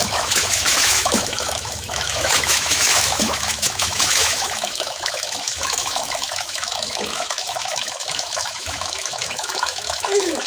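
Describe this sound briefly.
Water splashing and trickling as a stream pours from a pipe into a shallow fish pond, with irregular splashes from a hand and a plastic dustpan scooping through the water.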